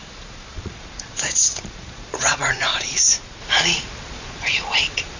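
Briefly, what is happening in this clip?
A man whispering in short, breathy phrases, with pauses between them.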